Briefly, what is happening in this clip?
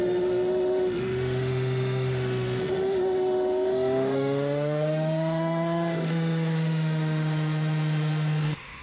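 Motorcycle engine running hard under the rider, recorded by a camera mounted on the bike.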